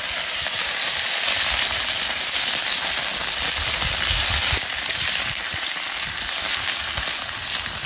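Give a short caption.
Thin beef rump steaks sizzling in hot oil in a steel frying pan as they are laid in one by one.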